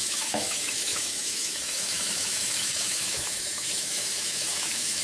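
Faucet water running steadily into a stainless steel sink, an even hiss of falling water.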